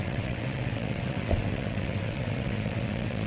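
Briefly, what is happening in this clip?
Vehicles on a wet street: engines running with a steady hum and tyres hissing on wet asphalt.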